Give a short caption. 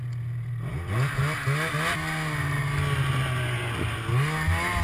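Ski-Doo snowmobile engine idling steadily.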